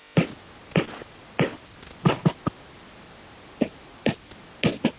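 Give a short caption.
Stylus tip tapping on a tablet's glass screen while handwriting: about a dozen faint, short clicks at irregular intervals over near-silent room tone.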